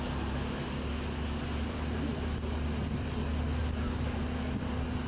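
Steady traffic noise from a congested city street: a continuous low rumble of car engines.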